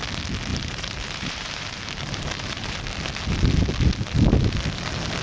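Steady rain, an even fine hiss, with wind buffeting the microphone in low rumbling gusts about three and a half seconds in.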